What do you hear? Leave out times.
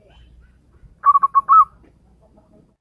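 Zebra dove (perkutut) cooing.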